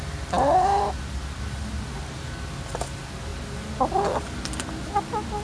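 Hen vocalising close up: a short rising call about half a second in, another about four seconds in, then a held two-note call near the end, typical hen 'buk' talk. A steady low rumble runs underneath.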